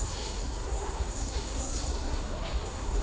Morasko Nature Reserve - autumn moring
morning nature sounds in the Morasko forest. (roland r-07)